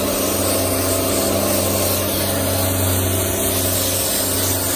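Pressure washer running: a steady pump-motor hum under the hiss of its water jet spraying across small stone paving setts. It is rinsing a cleaning product off the stones.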